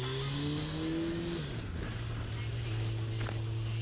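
Sport motorcycle engine under way, heard from the rider's seat: the revs climb steadily for about a second and a half, drop sharply, then hold steady.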